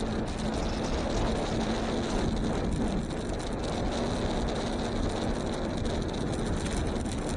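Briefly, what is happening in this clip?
Steady wind rush over the microphone and tyre rumble on asphalt while riding a YUME D4+ electric scooter at cruising speed, with a faint steady high tone.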